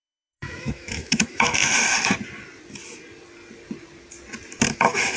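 Kitchen knife slicing through a raw green mango onto a wooden cutting board: a few sharp knocks of the blade on the board with short scraping cuts, about one and a half seconds in and again near the end.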